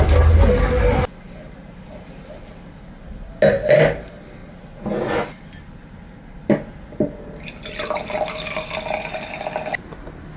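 Wine poured from a bottle into a stemmed wine glass, a steady splashing pour of about two seconds that stops near the end. Before it, a couple of loud knocks and a few small glass clicks as the glass and bottle are handled on the table.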